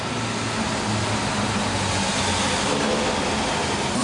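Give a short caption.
Ford SN95 Mustang engine running and revving.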